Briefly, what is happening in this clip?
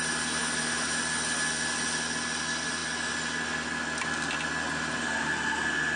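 Tormach 8L lathe running while a small grooving tool parts a brass bearing off the brass bar stock: a steady machining whine with a held tone.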